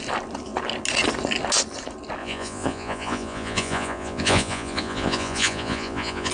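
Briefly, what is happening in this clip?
Noodles with cabbage and chili pepper dadaegi being lifted and tossed in an earthenware ttukbaegi pot.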